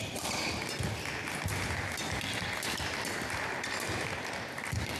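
Badminton rally: sharp racket strikes on the shuttlecock about a second or so apart, with the thud and tap of players' footsteps on the court floor.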